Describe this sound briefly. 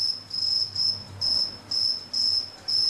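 A cricket chirping.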